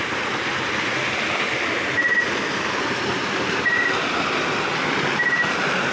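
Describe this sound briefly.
Water rushing steadily over a concrete dam edge.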